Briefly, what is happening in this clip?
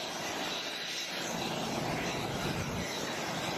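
AH-64E Apache Guardian attack helicopter hovering and flying low: steady rotor and twin turboshaft engine noise with a thin, high turbine whine.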